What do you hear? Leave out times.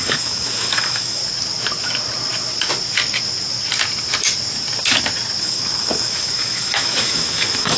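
Scattered light clicks and taps as a cassette player's circuit board and plastic case are handled and pressed together, over a steady high-pitched background tone.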